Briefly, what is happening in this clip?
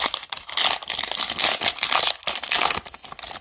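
Foil wrapper of a trading-card pack being torn open and peeled back, crinkling with many quick, sharp crackles.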